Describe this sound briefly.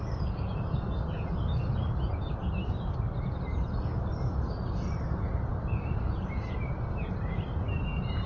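Several small songbirds chirping and singing at once, short calls and phrases throughout, over a steady low rumble.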